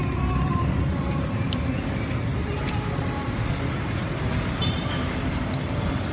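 Steady street traffic noise, with motorcycles passing on the road.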